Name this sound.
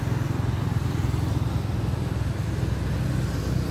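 vehicle engine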